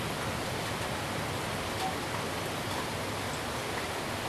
Rende 2nd Rd., Bade Dist. - Afternoon thunderstorms
Afternoon thunderstorms
Zoom H2n MS+XY+ Spatial audio